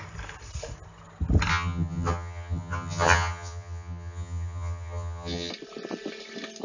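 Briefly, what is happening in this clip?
Plastic wrap crinkling and rustling as it is handled around a UPS inverter's casing.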